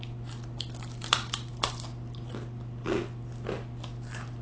University of Colorado Boulder, Regent Drive, Boulder, CO, USA - Newton Court